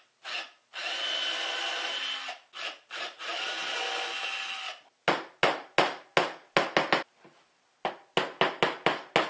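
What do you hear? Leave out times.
Hand saw cutting thin wooden dowels in quick back-and-forth strokes, in two runs.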